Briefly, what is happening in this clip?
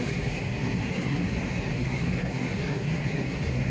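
Fire apparatus diesel engine running at a steady high idle, driving the pump that feeds the hose lines, with a few faint clicks over it.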